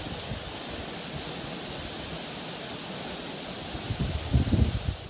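Waterfall in heavy flow: a steady, even rush of falling water, with a few brief low rumbles a little after three and a half seconds in. The sound fades out just before the end.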